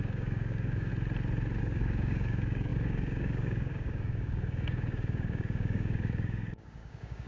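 Motorcycle engine running steadily while ridden, with a faint steady whine above the engine note. About six and a half seconds in, the sound drops suddenly to a quieter, pulsing engine note.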